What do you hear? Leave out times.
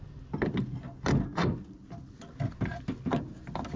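Irregular clinks and knocks of metal parts being handled while a brake master cylinder is worked off and onto the brake booster and its steel brake lines.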